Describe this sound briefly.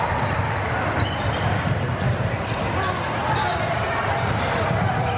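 Basketball bouncing and dribbling on a hardwood court in a large, echoing gym, with steady chatter and calls from players and spectators.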